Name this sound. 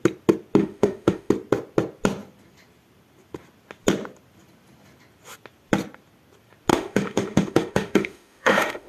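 tapping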